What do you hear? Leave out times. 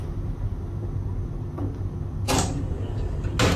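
Small Morphy Richards oven toaster grill being loaded: a metal baking tray slid onto the rack with light clicks and knocks.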